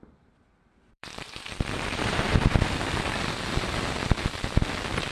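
Green chillies sizzling and crackling as they roast on a hot tava, with many small sharp pops. The sound cuts in abruptly about a second in.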